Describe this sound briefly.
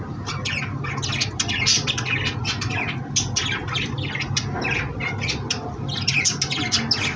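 Many short, high chirps from small birds, coming thick and fast.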